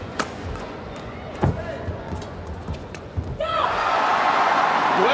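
Badminton rally: a few sharp racket strikes on the shuttlecock, the clearest about a second and one and a half seconds in. About three and a half seconds in, a crowd breaks into loud cheering and shouting as the point is won.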